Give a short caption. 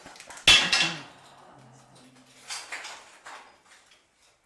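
Irregular clattering and crunching of loose metal and glass debris on a rubble-strewn floor.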